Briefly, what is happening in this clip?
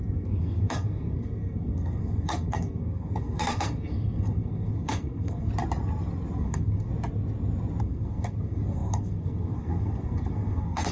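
A cat playing with a fabric-covered toy: about ten sharp clicks and rattles, irregularly spaced, as it paws and pounces on the toy, over a steady low hum.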